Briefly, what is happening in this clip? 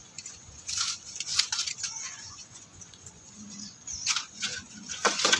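A macaque grooming another macaque's fur: soft rustling and small crackly clicks as its fingers part and pick through the fur, coming in short clusters.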